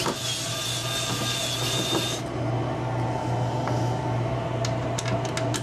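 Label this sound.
electric screwdriver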